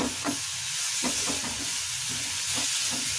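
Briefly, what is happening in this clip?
Chopped onions and bitter gourd peels sizzling in hot oil in a frying pan, with the irregular scrapes and taps of a wooden spatula stirring them.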